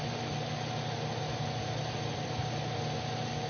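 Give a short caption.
Steady whirring hum of a running electric fan.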